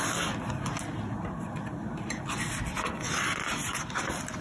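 Page of a hardcover picture book being turned: soft paper rustles and scrapes, loudest about three and a half seconds in.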